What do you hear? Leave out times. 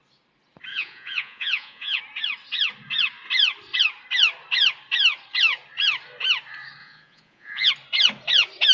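Rose-ringed (Indian ringneck) parakeet calling.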